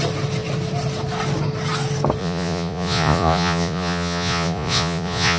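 A hand rubbing and scraping a dry herbal powder and gram-flour mix around the bottom of a plastic tub. It makes a faint, repeated gritty scratching, stroke after stroke.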